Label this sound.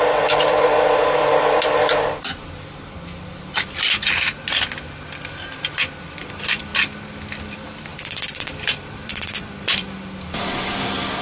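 gas forge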